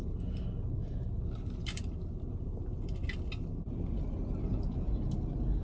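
Steady low rumble inside a car cabin, with a few faint clicks and sips as a soda is drunk through a straw.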